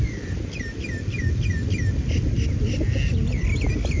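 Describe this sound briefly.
A small bird chirping repeatedly.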